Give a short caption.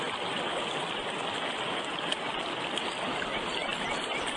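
Steady rushing of flowing water, like a stream, with no breaks or changes.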